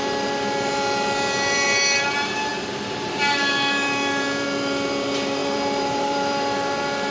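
CNC router spindle driving a flattening bit across a rough hardwood board: a steady multi-tone whine over the rasp of the cutter taking wood off. The sound eases briefly about two seconds in.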